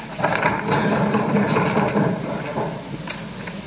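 Legislators applauding by thumping their desks, a dense, rapid patter that starts just after the announcement and thins out near the end.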